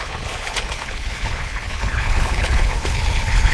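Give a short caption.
Recumbent trike rolling over snow.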